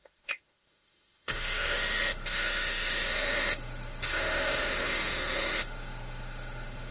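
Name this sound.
TIG welder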